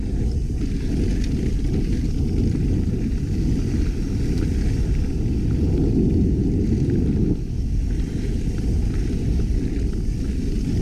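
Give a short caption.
Mountain bike riding downhill on a dirt trail: a steady, muffled rumble of wind and trail noise, as picked up by a GoPro in its housing.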